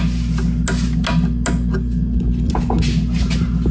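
New rocker-style (Decora) wall light switch being flipped on and off repeatedly to test it, a run of sharp clicks, the loudest in the first two seconds and fainter ones later.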